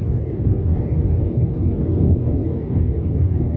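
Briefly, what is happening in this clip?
Steady low road rumble of a car at motorway speed, heard from inside the cabin.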